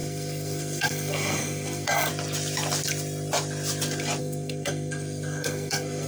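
A metal spoon stirring and scraping dal in a metal karahi, knocking sharply against the pan about six times. The dal is simmering in its masala over high heat. A steady low hum runs underneath.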